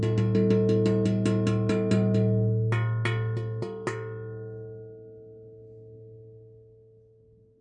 Hitting metal tray
bell, Clang, metal, metallic